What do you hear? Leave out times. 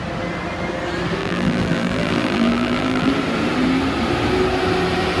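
Amtrak Siemens ACS-64 electric locomotive pulling a Northeast Regional train along the platform and away, with a rising whine and the steady rumble of the cars rolling past.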